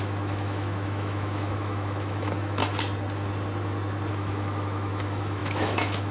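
Tarot cards being drawn from a deck and dealt onto a table: a few short card snaps and slides, the clearest about two and a half seconds in and more near the end, over a steady low hum.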